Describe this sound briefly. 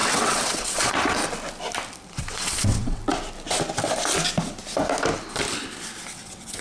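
Unboxing handling noise: a cardboard box being opened, bubble wrap crinkling and paper sheets rustling, with scattered clicks and taps.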